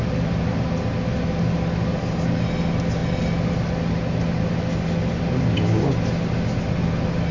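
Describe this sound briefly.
Steady low machine hum of background equipment.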